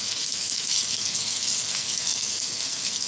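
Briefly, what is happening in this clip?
Egg-battered cauliflower florets frying in shallow oil in a pan: a steady sizzle with fine crackling.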